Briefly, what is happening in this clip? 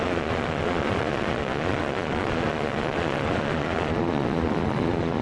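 Steady rushing of a mountain stream.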